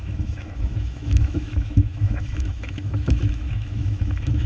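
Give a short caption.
A sit-on-top kayak being paddled through choppy sea: double-bladed paddle strokes dip and splash, with irregular short knocks and splashes.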